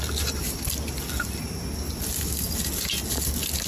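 Sliced red onion dropped by hand into water in a stainless steel pot: scattered soft splashes and small taps, over a steady low rumble.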